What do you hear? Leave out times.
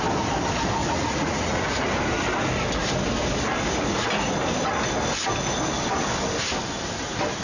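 Steam locomotive giving off a steady hiss of escaping steam, with a few sharp clicks and knocks.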